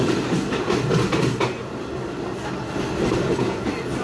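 Passenger train coach rolling along the track, heard from inside: a steady rumble with wheels clattering over the rail joints, a quick run of knocks in the first couple of seconds.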